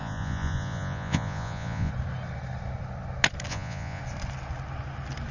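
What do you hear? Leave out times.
A pickaxe striking hard, stony ground.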